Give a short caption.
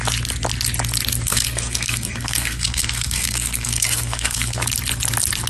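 Four-week-old French bulldog puppies lapping and smacking at wet weaning mush in a stainless-steel feeding dish: a dense, continuous patter of small wet clicks over a steady low hum.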